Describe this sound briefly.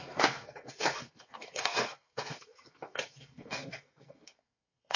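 Plastic wrapping and cardboard packaging crinkling and rustling as a hockey trading-card box is torn open and unpacked.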